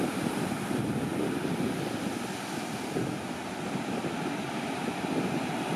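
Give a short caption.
Continuous wash of breaking ocean surf with wind on the microphone, an even, low-heavy rush.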